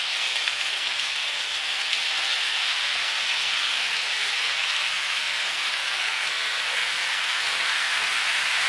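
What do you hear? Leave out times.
Model railway train running on the layout's track.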